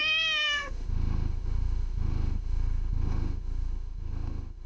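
Domestic cat giving one short meow that rises in pitch, then purring in a steady pulsing rhythm, a little under two pulses a second, which fades near the end.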